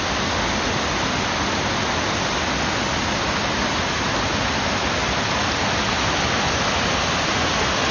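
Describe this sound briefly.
Small snowmelt stream rushing steadily over rocks and through gaps in the snow, an even, unbroken watery hiss.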